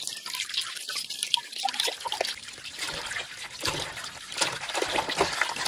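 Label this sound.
running water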